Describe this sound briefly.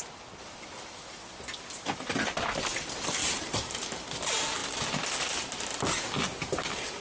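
Raccoons feeding at a yellow bucket and scattered food.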